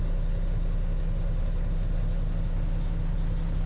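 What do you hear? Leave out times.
Mack CH612's diesel engine idling steadily, first from beside the truck.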